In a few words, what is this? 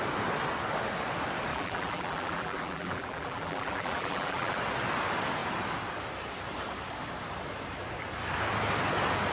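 ocean waves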